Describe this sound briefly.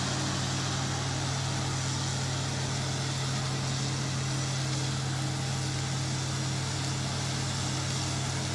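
Combine harvester running while harvesting corn: a loud, steady engine drone with a deep hum.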